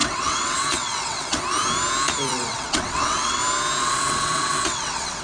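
Rewound truck starter motor run on a 12-volt battery, switched on and off through its solenoid again and again: each time a sharp clack, then a whine that rises as the armature spins up and falls as it runs down. This happens seven times, with one longer run in the middle.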